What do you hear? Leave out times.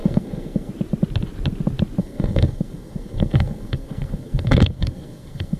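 Mountain bike rolling fast down a dry dirt singletrack, heard through a helmet-mounted camera. There is a low rumble of jolts over the ground with frequent knocks and rattles.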